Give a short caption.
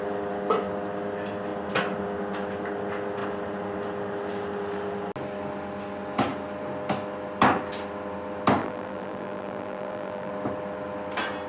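Irregular sharp metallic knocks and clanks, like metal utensils striking large aluminium cooking pots, some in quick clusters, over a steady hum.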